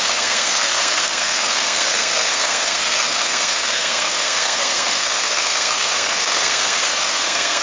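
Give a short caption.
Small waterfall splashing over mossy rocks into a pool: a steady rush of falling water.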